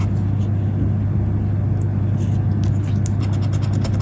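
Scratch-off lottery ticket being scraped: faint, quick, light scratching strokes rubbing off the coating, over a low steady hum.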